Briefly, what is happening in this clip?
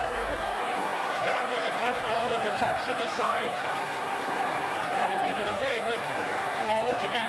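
Large football stadium crowd cheering a goal: a steady, continuous din of many voices from the terraces.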